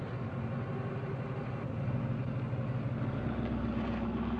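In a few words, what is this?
car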